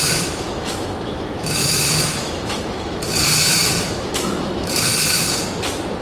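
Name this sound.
pulley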